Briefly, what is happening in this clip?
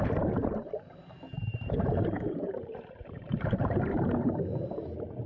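Scuba diver breathing through a regulator underwater.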